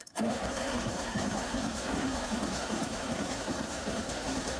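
VW Beetle 1303's air-cooled flat-four engine turned over on the starter for a compression test of the second cylinder, starting about half a second in and cranking at an even, rapid beat.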